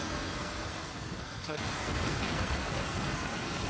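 Motorcycle engine running at a steady pace with wind noise: a continuous low rumble.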